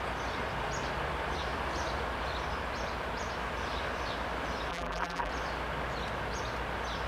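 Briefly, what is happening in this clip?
Steady outdoor traffic ambience of vehicles idling at a closed level crossing: a constant low rumble and hiss, with short, high chirps scattered throughout.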